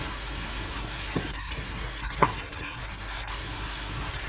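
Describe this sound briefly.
Vegetables and chopped hot dog sizzling steadily in a frying pan while a wooden spoon stirs them, with a few sharp knocks of the spoon against the pan.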